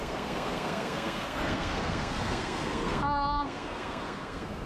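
Small surf breaking and washing up a sand beach, with wind buffeting the microphone. A brief voice sound about three seconds in.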